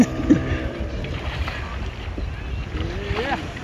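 Wind rumbling on the microphone over open sea, with a faint steady hum and a couple of brief, distant voice fragments.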